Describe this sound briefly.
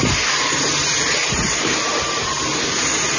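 BuTure VAC cordless stick vacuum running steadily, a whooshing motor hiss with a steady whine, as its floor head is pushed across a hard floor. Short sharp clicks come now and then.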